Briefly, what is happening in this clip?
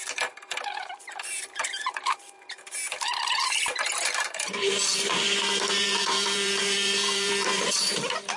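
Rapid, irregular clicking and knocking of wooden pieces and tools being handled.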